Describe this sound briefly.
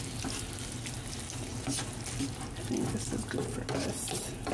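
Ground turkey and diced tomatoes sizzling in a nonstick frying pan while a wooden spatula stirs and scrapes through them, giving irregular scrapes and clicks over a steady sizzle. A steady low hum runs underneath.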